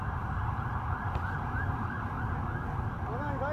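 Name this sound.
siren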